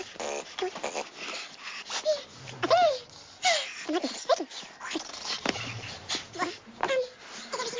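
A woman's voice moaning and gasping in short, exaggerated sounds that sweep up and down in pitch, sped up so they sound higher and quicker than natural.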